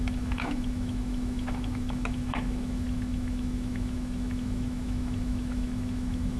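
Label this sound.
smoke alarm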